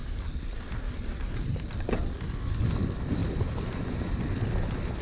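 Wind buffeting the microphone of a bike-mounted action camera over the steady rumble of a mountain bike rolling down a dirt track.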